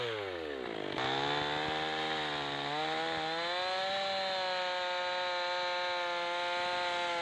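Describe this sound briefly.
Small petrol chainsaw cutting through tree branches, its two-stroke engine held at high revs during each cut and repeatedly dropping back toward idle and revving up again between cuts.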